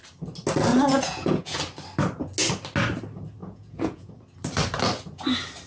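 Hands handling a mini camera's circuit board and round plastic housing: irregular rustling and scraping with a few sharp plastic clicks, the loudest about a second in and near three and five seconds.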